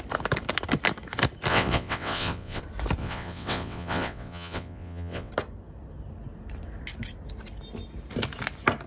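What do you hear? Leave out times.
Hands handling printed paper cards and leaflets on a tabletop: rustling, sliding and light taps as they are laid down and picked up. The sounds come in several irregular bursts with short pauses between them.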